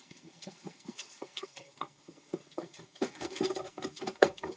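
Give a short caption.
Footsteps, knocks and handling noise from someone walking through a house with a handheld camera.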